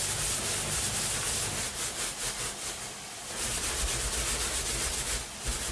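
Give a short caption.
Hands rolling wet, soapy wool back and forth on a terry towel, a soft rapid rubbing as the fibres are wet-felted into a cord.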